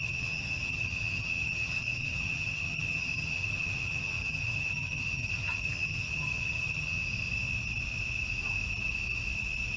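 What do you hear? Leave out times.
Night insect chorus: one steady, unbroken high trill.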